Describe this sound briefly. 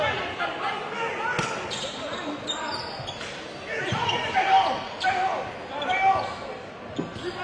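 Basketball bouncing on a hardwood gym floor, sharp thuds scattered among voices and shouts from players and spectators, echoing in a large gym.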